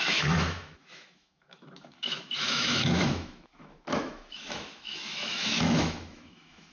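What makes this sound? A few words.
cordless drill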